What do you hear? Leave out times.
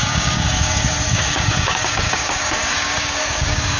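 The three small electric propeller motors of a homemade RC airboat buzzing steadily as it runs across the water.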